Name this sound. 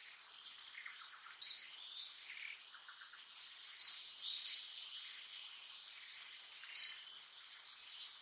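bird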